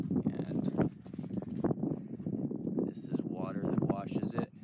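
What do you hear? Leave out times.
Fire agate sorting machine running, its rubber conveyor belt carrying gravel with a steady rumble and many small rattles and clicks of rock.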